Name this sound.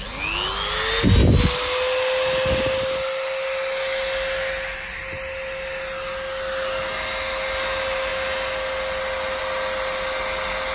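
rotary tool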